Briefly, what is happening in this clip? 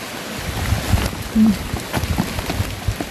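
Heavy rain falling steadily on leaves and the forest floor.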